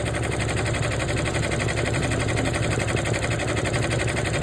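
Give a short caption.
Embroidery machine stitching a design, its needle head running at a steady rapid clatter of needle strokes.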